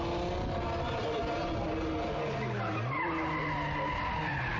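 A drift car's engine revving hard, its pitch dipping and then climbing again about three seconds in, with tyre squeal as it slides.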